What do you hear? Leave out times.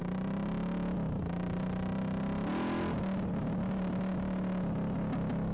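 1998 Husaberg FC600's big single-cylinder four-stroke engine pulling the bike along a dirt trail.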